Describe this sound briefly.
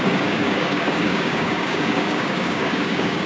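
OO gauge model goods train running past on the track: a steady rattling hiss of the wagons' wheels rolling over the rails.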